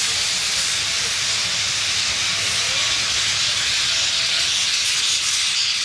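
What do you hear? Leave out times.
Shay geared steam locomotive working, its exhaust beating in a quick run of chuffs.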